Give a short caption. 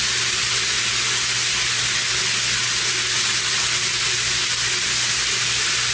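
A steady, unbroken hiss with a low hum under it.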